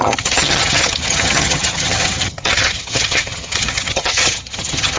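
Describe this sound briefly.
Blocks of gym chalk being crushed close to the microphone: dense, continuous crunching and crumbling, with many small cracks packed together.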